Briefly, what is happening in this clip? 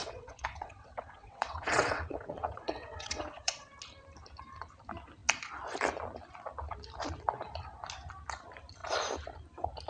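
Two people eating soft fried eggs by hand: irregular, faint wet chewing and lip-smacking sounds.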